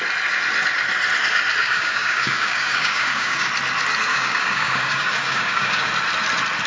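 HO-scale BN GP30 model locomotive with an ESU sound decoder, its speaker playing a diesel engine running steadily as the train passes. The sound swells in the first second and then holds, with light clicking from the rolling stock on the track.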